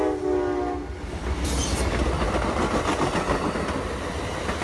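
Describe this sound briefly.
Amtrak train 448's diesel locomotive sounds its multi-note air horn.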